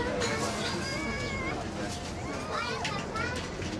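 Café background chatter: indistinct overlapping voices, with high children's voices calling and talking over the general murmur.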